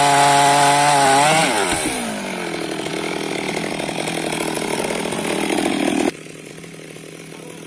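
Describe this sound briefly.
Chainsaw running at high revs and cutting wood, its pitch dipping and recovering over and over under load.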